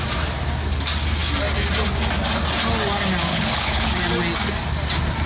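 Busy warehouse store ambience: a steady low hum under indistinct voices of shoppers, with a few light clicks and knocks.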